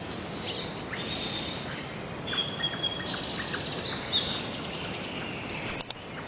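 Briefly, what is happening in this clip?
Birds singing and chirping, with short trills and whistled notes over a steady outdoor hiss.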